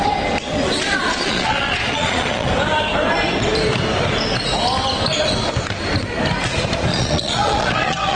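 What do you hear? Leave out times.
Indoor youth basketball game: a basketball bouncing on the hardwood court amid steady spectator and player voices, shouting and chatter echoing in the large gym. A few short high-pitched squeaks cut through, typical of sneakers on the court.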